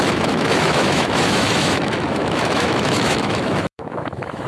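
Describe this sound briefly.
Wind rushing over the microphone of a phone on a moving motorcycle.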